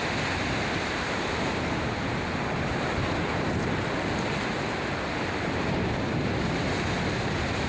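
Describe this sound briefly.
Ocean surf of 2–4 foot waves breaking and washing up a sandy beach: a steady rushing wash that swells and eases with the waves.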